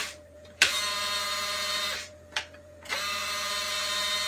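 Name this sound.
power tool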